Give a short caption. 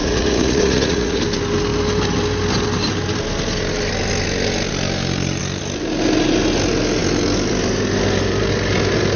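Mahindra 475 DI SP Plus tractor's diesel engine running steadily under load while it drives a rotavator tilling through stubble and soil.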